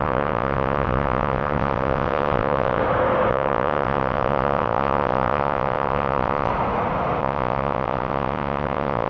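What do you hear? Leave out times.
Car driving on a paved training pad: steady engine and tyre noise with an even hiss.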